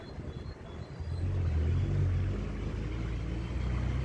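Engine of a small Tata Ace mini-truck running close by, a low rumble that grows louder about a second in as it draws near.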